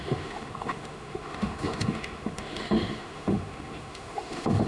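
Light patter of water dripping off a person who has just climbed back into a plastic sit-on-top kayak, with scattered small knocks as he shifts against the hull.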